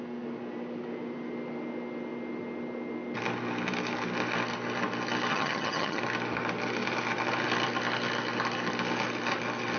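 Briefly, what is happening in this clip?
Stick welding with a 6011 electrode on a steel mower deck.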